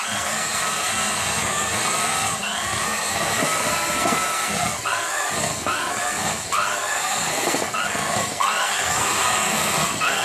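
Electric hand mixer running with its beaters in thick muffin batter, mixing in flour. Its motor whine falls in pitch and picks up again over and over, more often in the second half.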